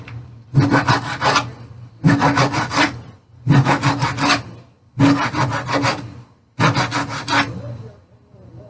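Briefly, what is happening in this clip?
Chef's knife sawing back and forth through a raw cod fillet onto a plastic cutting board, cutting it into cubes.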